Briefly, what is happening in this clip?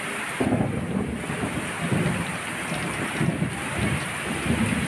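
Heavy rain falling steadily.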